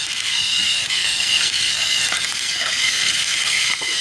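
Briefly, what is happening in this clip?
Battery-powered TrackMaster toy train motors whining steadily, several at slightly different, wavering pitches, with scattered clicks of plastic wheels and track.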